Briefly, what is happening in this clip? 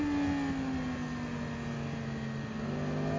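Yamaha R6 RJ15's 600 cc inline-four engine heard from the rider's seat, revs climbing and falling over and over as the bike accelerates and rolls off, with sudden jumps in pitch at gear changes.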